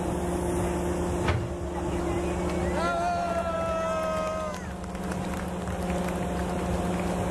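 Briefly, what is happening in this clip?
CAT hydraulic excavator's diesel engine running steadily as the boom and bucket are worked.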